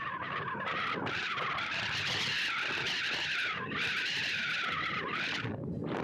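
Train wheels screeching against the rails, a harsh squeal that wavers up and down in pitch over the low running rumble of the moving coach, dying away about five and a half seconds in.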